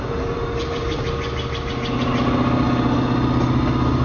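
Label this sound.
diesel locomotive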